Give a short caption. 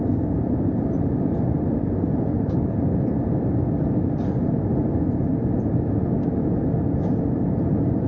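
Steady cabin noise of a British Airways Airbus A320-232 in flight on approach: a low, even drone of engines and airflow, with a few faint ticks.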